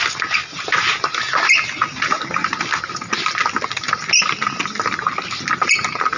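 Footsteps and shuffling of a group of children walking on a hard paved floor: many irregular light taps, with a brief high squeak now and then.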